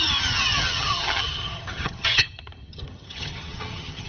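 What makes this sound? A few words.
power tool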